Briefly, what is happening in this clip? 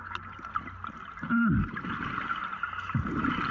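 Scuba diver breathing through a regulator underwater.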